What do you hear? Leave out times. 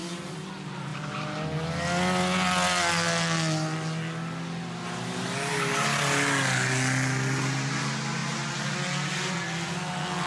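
Several race car engines running hard around a dirt oval track.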